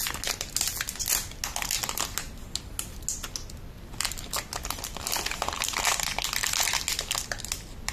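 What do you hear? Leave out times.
Lollipop wrappers being crinkled and torn open by hand, in irregular bursts of crackling.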